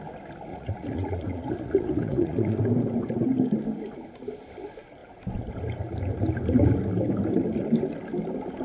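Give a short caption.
Scuba regulator breathing heard underwater.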